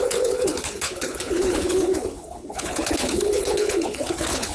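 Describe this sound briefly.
A flock of dönek (Turkish tumbler) pigeons cooing over and over.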